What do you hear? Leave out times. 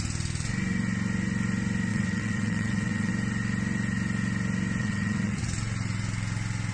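A small gasoline engine drives a hydraulic pump at a steady run.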